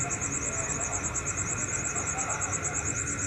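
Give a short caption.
Crickets chirring in a steady, unbroken high trill.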